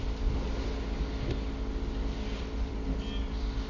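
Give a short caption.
Steady low hum of an idling engine, holding one unchanging pitch, with a few faint high chirps over it.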